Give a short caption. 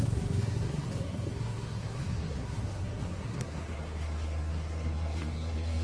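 Street traffic: motor scooters and cars passing close by one after another, engines humming, with several louder passes.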